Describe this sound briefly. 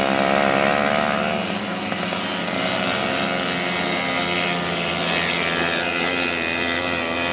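Several single-speed two-stroke moped engines racing at high revs.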